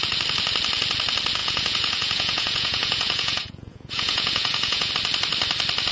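Electric airsoft rifle, a CYMA AK74 AEG, firing on full auto in two long bursts with a brief pause about three and a half seconds in: a rapid, even clatter of the gearbox cycling.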